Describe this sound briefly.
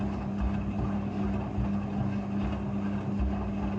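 Front-loading washing machine tumbling a wet blanket during the rinse: the drum motor hums steadily, with water sloshing and irregular soft thuds as the load drops.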